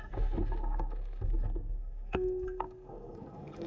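Underwater noise on a dive camera: a low rumble of moving water with scattered crackles and clicks of bubbles, and a short steady tone a little past halfway.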